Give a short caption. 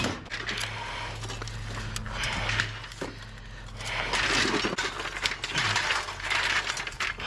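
Junk and scrap metal being picked through and shifted: repeated clanks, clinks and rattles, over a steady low hum.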